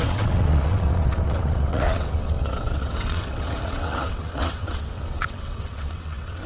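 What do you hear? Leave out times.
Dirt bike engine running and revving under a rider on a rough trail, with several sharp knocks and brush scraping against the bike.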